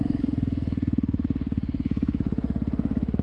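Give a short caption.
Yamaha YZ450F single-cylinder four-stroke dirt bike engine running under load on a trail, revs rising and falling with the throttle.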